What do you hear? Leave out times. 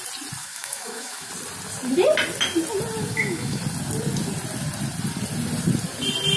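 Potato-stuffed mini samosas deep-frying in hot oil, a steady sizzle, with a few light clicks.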